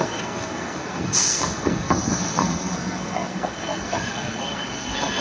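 Street traffic at a junction crossed by tram tracks: cars passing, with a thin, steady high squeal of tram wheels on the rails and a brief hiss about a second in.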